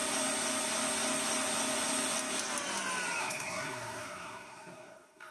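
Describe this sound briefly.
Electric stand mixer running with a wire whisk, beating an egg batter.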